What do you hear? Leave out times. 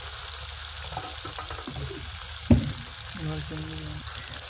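Onion, tomato and green chillies sizzling in hot ghee in a metal kadai, stirred with a steel ladle that scrapes and clicks against the pan.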